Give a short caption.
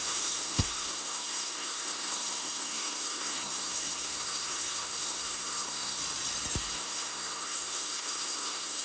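Band sawmill blade cutting lengthwise through old coconut-palm wood, a steady high-pitched sawing noise.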